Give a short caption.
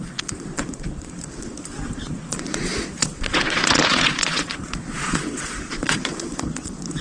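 A wood campfire crackling with sharp pops throughout.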